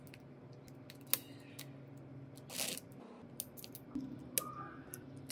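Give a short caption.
Small repair tools and phone parts clicking and tapping on a workbench during a smartphone teardown: scattered sharp irregular clicks.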